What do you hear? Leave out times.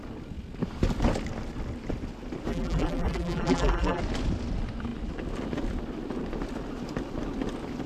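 Canyon Torque:ON electric mountain bike riding down a dirt singletrack: tyres rolling over dirt and leaves, with many short clicks and knocks as the bike rattles over bumps. A low rushing wind noise on the microphone runs under it, swelling and easing with speed.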